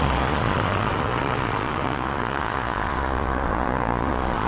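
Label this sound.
aircraft engine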